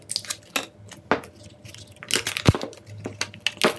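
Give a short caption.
Mold walls and clear plastic film being pried and peeled off a cured epoxy resin block with a small wooden-handled knife: irregular tearing, scraping and crinkling, with a few sharp clicks.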